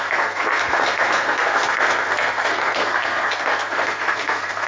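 Audience applauding: many hands clapping together, building up in the first second and then holding steady.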